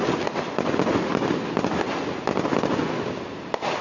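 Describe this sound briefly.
Celtic Fireworks Beijing Blitz 36-shot barrage cake firing, each shot bursting into a crackling peony.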